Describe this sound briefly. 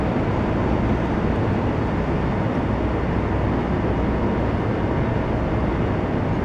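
Intercity passenger coaches rolling out of the station over the tracks: a steady rumble and hiss with a faint steady whine.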